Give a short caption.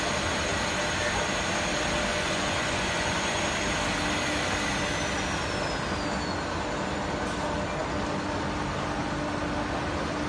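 Jelance CNC multi-spindle mortising machine running: a steady loud machine noise with a high-pitched spindle whine.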